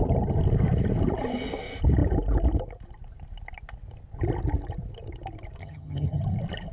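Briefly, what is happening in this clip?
Underwater sound of a diver's regulator.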